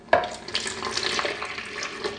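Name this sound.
pouring milk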